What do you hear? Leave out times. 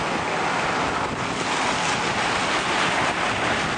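Heavy hurricane surf breaking and rushing in, mixed with strong wind buffeting the microphone. It is a continuous roar of noise that surges louder several times as the waves break.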